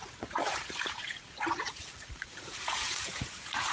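Tall grass rustling and brushing close by, with scattered short clicks and crackles and a few wet, watery sounds.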